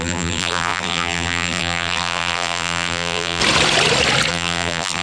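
Muddy water trickling and dripping out of a plastic mesh basket of live eels as it is lifted from a ditch, with one sharp knock about five seconds in.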